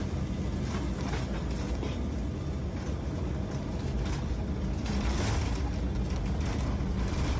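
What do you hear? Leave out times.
Inside the cabin of an Embraer 190 airliner, its GE CF34 turbofans and the airflow make a steady low rumble through final approach, touchdown and the runway rollout, with scattered knocks and rattles.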